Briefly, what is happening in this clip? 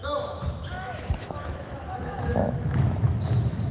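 A basketball bouncing on a hardwood gym floor during play, with players and spectators calling out and shouting in the echoing hall.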